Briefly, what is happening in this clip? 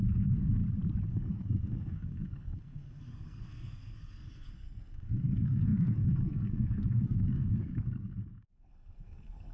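Scuba regulator breathing heard through an underwater camera housing.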